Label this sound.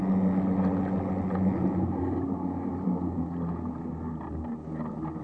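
outboard motor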